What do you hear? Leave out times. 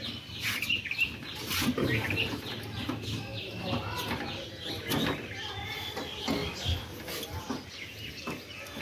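Birds chirping and calling.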